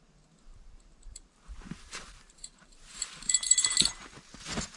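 Small bite bell on a fishing rod tip jingling as a fish takes the bait: a few faint tinkles about a second in, then a brief bright ringing past three seconds in. Soft knocks and scuffs follow as the rod is swept back to set the hook.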